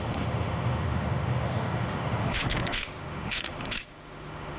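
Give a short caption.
Kahr CM9 pistol parts clicking.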